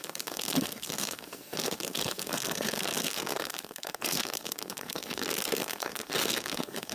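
Close-up crinkling and rustling of plastic packaging as a small squishy mascot toy is handled and squeezed, with irregular crackles and clicks.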